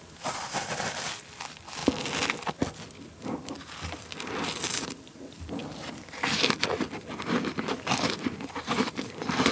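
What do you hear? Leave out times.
Chewing and crunching of a fresh-cream fruit sandwich whose kiwi and grape slices are still frozen. The frozen fruit gives many small, irregular crunches between the teeth.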